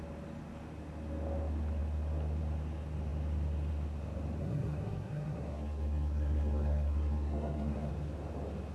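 Airbus A320-211 jet airliner's twin CFM56 engines giving a steady low rumble as it rolls out along the runway after landing, growing louder for a while about six seconds in as it passes closest.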